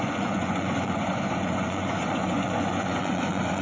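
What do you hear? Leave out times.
Rice combine harvester running steadily while cutting rice: a loud, even mechanical noise from its engine and the turning reel, cutter and threshing works, with a low hum underneath.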